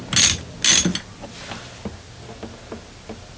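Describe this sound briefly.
Hand ratchet wrench working a hex plug loose on the impact wrench's gearbox housing: a few sharp metallic clicks and knocks of the socket and tool on steel.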